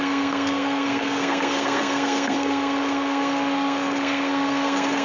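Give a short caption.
Steady machine hum with one strong pitch in a metal shop, with scattered knocks and clanks of metal being handled, about a dozen of them.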